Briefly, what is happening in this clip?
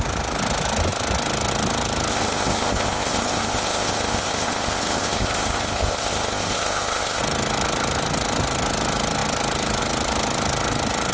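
Single-cylinder, air-cooled four-stroke 5.5 hp Honda lawnmower engine running steadily under load as the power head of a converted Evinrude outboard, driving the boat along.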